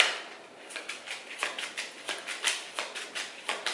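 A deck of tarot cards being shuffled by hand: a quick, irregular run of soft card slaps and flicks, the loudest one right at the start.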